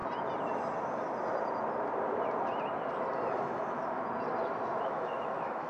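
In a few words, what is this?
jet airliner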